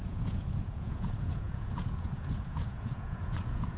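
Wind buffeting a bicycle-mounted GoPro's microphone while riding, a steady low rumble, with light ticks about every three-quarters of a second.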